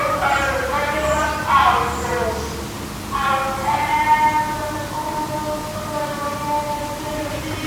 Mortsel, Mortsel, België - Scrap & Metal Buyers
Scrap & Metal Buyers driving street to street